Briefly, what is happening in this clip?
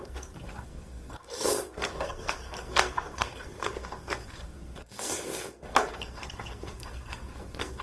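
Close-miked eating sounds: slurping spicy bibim noodles with chopsticks and wet chewing, a continuous run of small smacks and clicks.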